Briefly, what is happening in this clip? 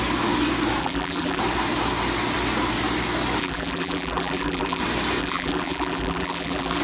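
Steady drone of aquarium pumps and circulating water, with a low hum underneath.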